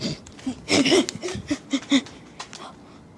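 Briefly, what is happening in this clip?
Close rustling and handling knocks.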